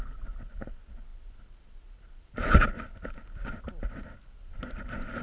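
Footsteps walking over dry grass and forest floor, with wind and handling rumble on the mic of a carried camera. There is a louder bump about two and a half seconds in.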